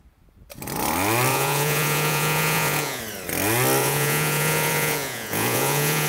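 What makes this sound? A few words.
brush cutter engine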